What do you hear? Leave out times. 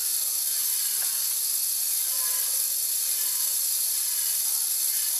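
Prefilled syringe filling machine running: a steady high hiss with regular mechanical clicking and clunking from its indexing mechanism.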